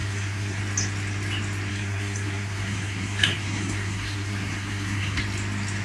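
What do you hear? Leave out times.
Steady low hum of an aquarium pump, with a few faint water drips plinking over it.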